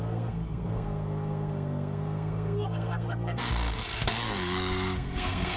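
2008 Chevrolet Corvette Z06's 7.0-litre V8 at full throttle, its note climbing steadily through the revs. About two-thirds of the way in the pitch dips briefly at an upshift, then it pulls again. The engine is heard louder and rawer, with wind noise, from outside the car.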